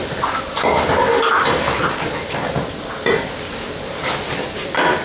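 Metal skimmer knocking and scraping against a metal pan while stirring meat frying in oil, with about four sharp clinks, the loudest near the end, over a faint steady sizzle.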